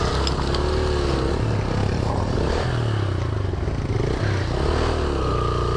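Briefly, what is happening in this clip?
Motorcycle engine running on a steep off-road climb, its pitch rising and falling as the throttle changes.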